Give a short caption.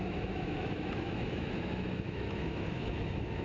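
Go-kart motor running hard at speed, heard onboard, its pitch rising and falling as the kart brakes and accelerates through the corners.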